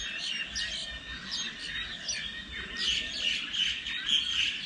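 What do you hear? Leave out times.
Several small birds chirping and twittering in many short, overlapping calls.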